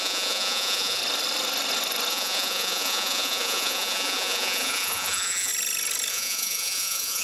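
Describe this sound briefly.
Central Machinery 8-inch 5-speed bench drill press boring through steel square tubing, a steady high-pitched screech of the twist bit cutting metal over the running motor.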